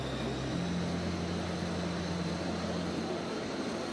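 Busy indoor exhibition-hall ambience: crowd chatter over a steady low hum that shifts pitch about a second in, with a faint high whine.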